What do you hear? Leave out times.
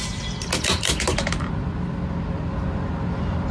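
CZ 457 bolt-action .22 LR rifle: one loud sharp crack with a low thump.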